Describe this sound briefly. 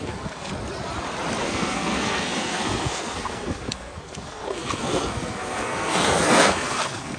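Small sea waves washing up on a sandy beach, the surf swelling and falling.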